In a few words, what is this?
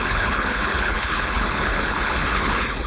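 running water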